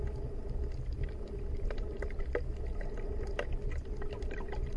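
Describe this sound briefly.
Underwater sound picked up through an action camera's waterproof housing: a steady wash of water noise with a constant low hum and many scattered sharp clicks.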